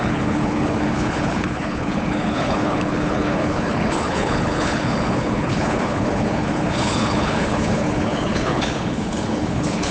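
Airliner jet engines running at taxi idle: a loud, steady rumble with a steady hum through it.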